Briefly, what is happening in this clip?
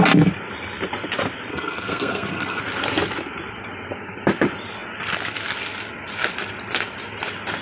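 Handling noise from unpacking a cardboard box and a plastic-wrapped manual: scattered knocks, scrapes and rustles.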